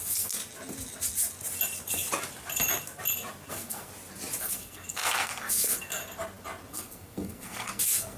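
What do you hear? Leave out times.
Labrador puppy sniffing hard at the crack of a closed wooden door, in short irregular bursts of snuffling mixed with scratching at the door.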